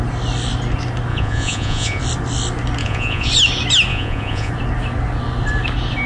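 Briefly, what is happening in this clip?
Birds chirping and calling.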